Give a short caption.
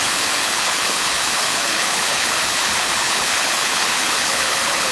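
Fountain jets spraying and splashing back into their pool: a steady, even rush of falling water.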